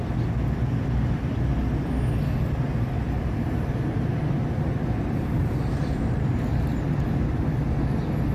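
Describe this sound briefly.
Steady low hum and rumble of a large prayer hall's ventilation, with its wall-mounted fans running.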